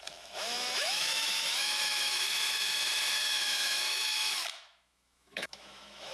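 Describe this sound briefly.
Cordless drill/driver running at the screw holes of a steel piano hinge on a pine board.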